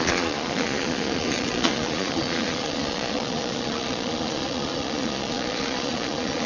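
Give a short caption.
Steady mechanical drone of a running motor, even in level, with a few faint voices and clicks over it.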